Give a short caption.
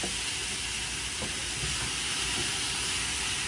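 Raw chicken pieces with sliced onion and tomato sizzling steadily in a hot frying pan, just after going in. A few light knocks of a wooden spatula against the pan as the chicken is stirred.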